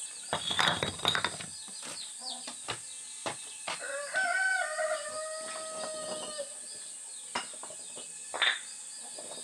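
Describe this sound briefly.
A shovel scraping and turning sand-cement mortar on concrete.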